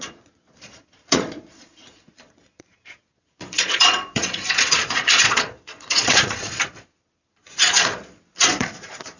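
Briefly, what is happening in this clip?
Handling noise from fitting front-panel header wires onto motherboard pins: scattered small clicks, taps and rustles of wires and plastic connectors.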